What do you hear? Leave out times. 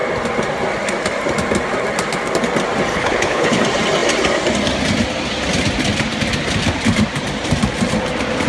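A 5-inch gauge miniature passenger train running along its track, heard from aboard a coach: a steady rumble and rattle of the wheels on the rails, with light clicking and a faint steady whine over it.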